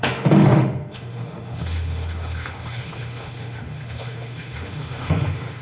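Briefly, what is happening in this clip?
Tap water running into a stainless steel sink as peeled potatoes are rinsed under it, with several knocks from potatoes and a saucepan handled in the sink.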